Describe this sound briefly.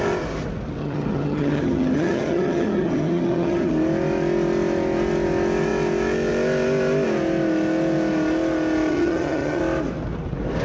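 Dirt-track super stock race truck's engine heard from inside the cab, run hard at steady high revs, with the revs dropping and climbing again several times.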